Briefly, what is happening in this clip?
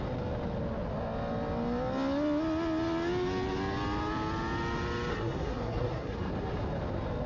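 TQ midget race car engine at racing speed, heard from on board.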